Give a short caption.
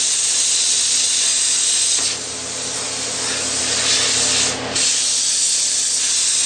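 Handheld plasma cutter cutting thin steel plate freehand: a loud, steady hiss of the arc and air, with a steady hum underneath.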